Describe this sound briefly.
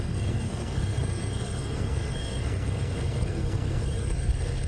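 Jet aircraft turbine running on the ground, a steady rumble with high, steady whining tones over it.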